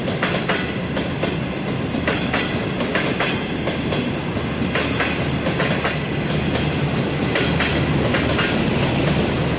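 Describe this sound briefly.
Passenger coaches of a departing China Railway train rolling past at low speed. Their steel wheels click repeatedly over rail joints and points above a steady rumble.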